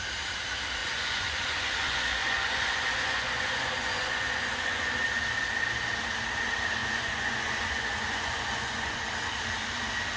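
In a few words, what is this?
freight train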